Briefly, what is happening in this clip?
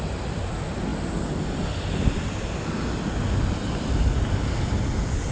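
Outdoor city ambience: a steady rumble of traffic with wind buffeting the microphone.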